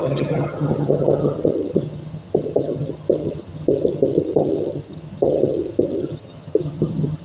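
Felt-tip marker drawing short dashes on a whiteboard: a run of quick, irregular ticks as the tip strikes and lifts, several a second.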